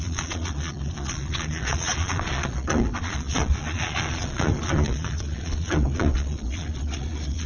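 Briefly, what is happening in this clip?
Ribbon tie being fed through a metal bracket on a boat blind frame and knotted by hand: scattered short rustles and scrapes of strap and fabric being pulled through.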